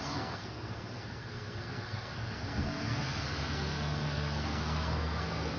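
Road traffic noise with a motor vehicle running; a steady low engine hum sets in about two and a half seconds in.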